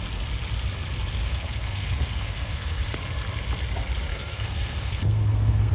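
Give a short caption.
Pond fountain spraying and splashing, a steady even hiss of falling water.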